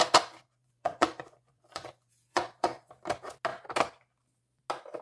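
Hard plastic grooming-vacuum attachments clacking onto the pegs of a plastic storage stand: about a dozen sharp clicks and knocks in quick, uneven succession.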